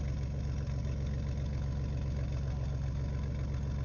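Crudely turbocharged GM 4.3-litre V6 truck engine idling steadily and loudly, with an even low pulsing beat.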